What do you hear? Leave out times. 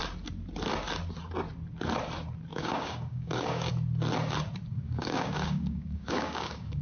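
Kitchen knife slicing young petai Cina (lead tree) pods on a plastic cutting board.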